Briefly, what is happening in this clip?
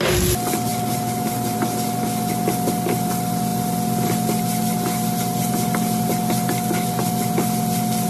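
Bacon, onion and grated carrots sizzling in a frying pan while a wooden spatula stirs and scrapes them.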